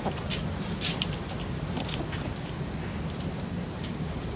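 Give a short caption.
Hens pecking and scratching at food on a dirt floor.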